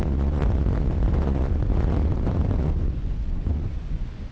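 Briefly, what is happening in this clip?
Strong wind buffeting the microphone.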